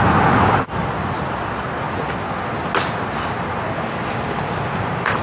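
Sharp pops of a fastpitch softball smacking into a leather catcher's mitt: a fainter one just after the start, then two loud ones about two seconds apart. Steady outdoor hiss underneath.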